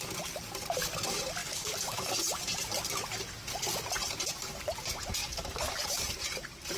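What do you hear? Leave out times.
Homemade pineapple, apple and mango juice trickling and pattering in many small irregular spatters, as it is strained.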